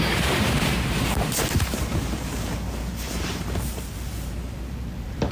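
Handling noise from a hand-held phone: a few sharp clicks about one to one and a half seconds in, over a low steady hum.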